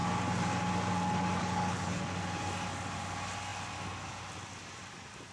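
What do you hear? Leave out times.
Massey Ferguson tractor engine running steadily while its mower cuts grass, with a whirring hiss and a faint whine over the engine note.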